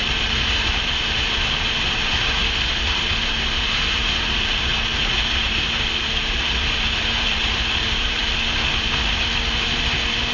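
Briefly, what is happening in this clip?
Kawasaki Z750's inline-four engine running at steady highway cruising speed, heard with heavy wind rumble on the helmet-camera microphone.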